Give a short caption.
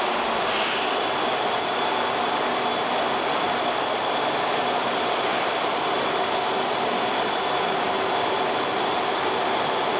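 Factory meatball line running: stainless wire-mesh conveyor belts and a spiral conveyor tower make a dense, steady rattle, with several steady machine hum tones over it.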